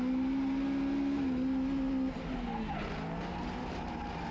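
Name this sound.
car engine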